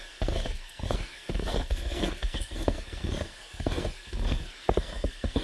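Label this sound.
footsteps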